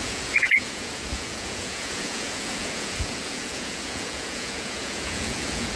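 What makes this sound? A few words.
bulbul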